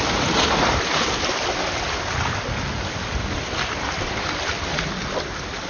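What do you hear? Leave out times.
Wind buffeting the microphone over a steady outdoor rushing noise, with a few low thumps.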